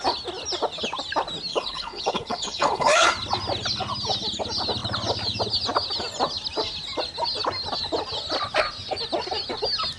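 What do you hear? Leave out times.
A brood of chicks peeping constantly in rapid, high cheeps.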